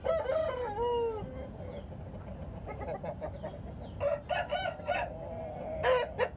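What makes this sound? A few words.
rooster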